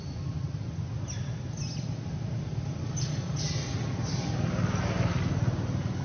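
Outdoor background noise: a steady low rumble with a few short, high chirps in the first half.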